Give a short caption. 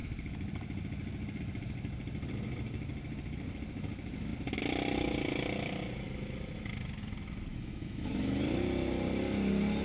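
Can-Am Outlander XMR 1000R ATV's V-twin engine running on a muddy trail.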